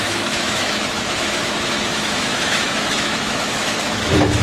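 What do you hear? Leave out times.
Self-loading concrete mixer's diesel engine running steadily under load as the machine works its loading bucket and moves.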